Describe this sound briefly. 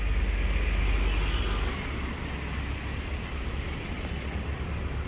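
London buses and street traffic running steadily.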